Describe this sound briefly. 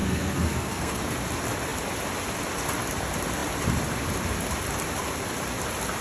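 Steady rain pouring on a backyard patio and lawn during a thunderstorm.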